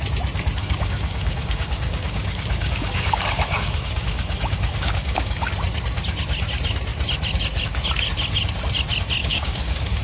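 A shoal of red tilapia splashing and gulping at the pond surface: a dense patter of small splashes and water sounds over a steady low rumble.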